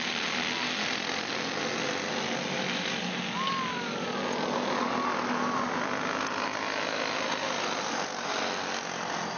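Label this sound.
go-kart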